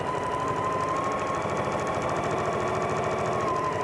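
Electric domestic sewing machine running at a steady speed, stitching a seam through two layers of cotton quilting fabric: a steady motor whine over a fast, even stitch rhythm.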